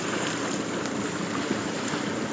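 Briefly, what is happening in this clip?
Steady rush of wind across a phone's microphone, mixed with water rushing along the hull of a motorboat cruising across a lake.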